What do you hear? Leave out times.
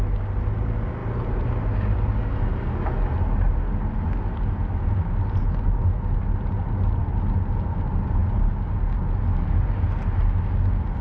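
Road noise of a car driving.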